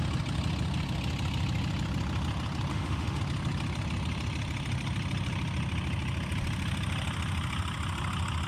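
Sukhoi Su-31M's nine-cylinder Vedeneyev M-14PF radial engine running at low power, a steady low rumble, as the aerobatic plane rolls out on the runway after landing.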